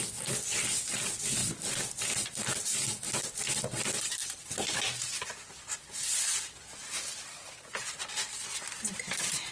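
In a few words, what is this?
brayer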